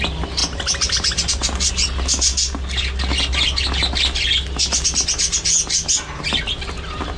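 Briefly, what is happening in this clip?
A small flock of budgerigars chirping and chattering in repeated bursts while feeding on loose seed, mixed with small sharp clicks of seeds being husked.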